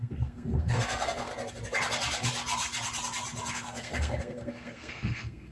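A paintbrush rubbing and scrubbing across a stretched canvas in quick back-and-forth strokes. It is faint, starts about half a second in, and eases off near the end.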